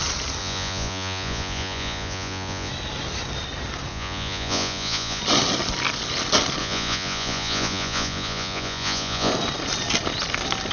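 Whole fish grilling on a wire rack over a charcoal fire: a steady sizzle with sharp crackles and pops from the embers, more frequent from about halfway through.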